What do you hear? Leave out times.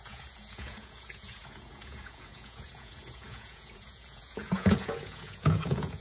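Kitchen faucet running steadily into a stainless steel sink over cut pineapple chunks in a metal colander, while gloved hands rub and rinse the fruit.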